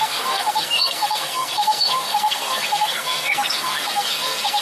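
Birds calling: one repeats a short low note about three times a second while others add scattered higher chirps.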